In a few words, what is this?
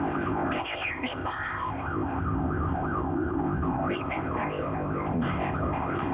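siren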